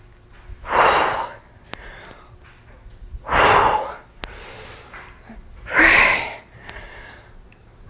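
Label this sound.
breathing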